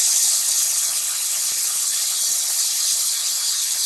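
Aluminium pressure cooker venting steam in a steady hiss as its weight valve is held tilted up with a wooden spoon: the pressure is being released by hand after cooking so that the lid can be opened.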